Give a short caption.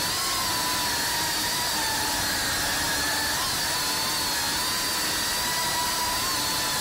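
FPV quadcopter's brushless motors and propellers whining loudly and steadily, the pitch dipping and climbing again and again as the throttle changes, heard close up from the camera on the drone.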